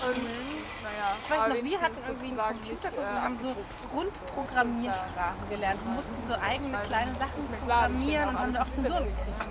berlin wedding brüsseler/antwerpener str. - social network talk
coffee break during a location walk in berlin wedding, talk about social networking, street ambience.